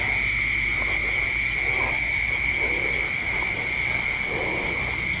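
Night chorus of insects and frogs in a rice paddy: a steady high insect drone with short chirps repeating every half second or so, and a few faint lower frog calls.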